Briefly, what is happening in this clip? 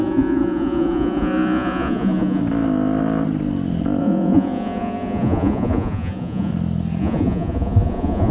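Small-displacement motorcycle engines running hard under way, heard from on board.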